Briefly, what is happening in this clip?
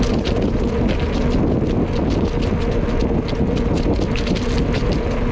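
Wind rushing over the microphone of a camera on a moving bicycle. Underneath it are scattered small ticks and rattles from the bike rolling along, and a steady low hum.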